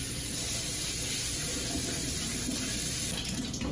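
Kitchen tap running into a stainless steel sink as hands are rinsed under it. The steady rush of water breaks off about three seconds in.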